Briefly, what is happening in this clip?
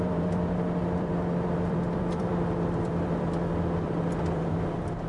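Ferrari F430's V8 engine heard from inside the cabin, running at a fairly steady pitch with road and tyre noise underneath.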